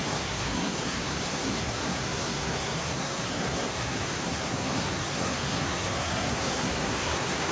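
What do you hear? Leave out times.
Shallow rocky stream rushing over stones.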